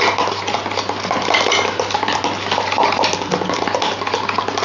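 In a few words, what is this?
spoon stirring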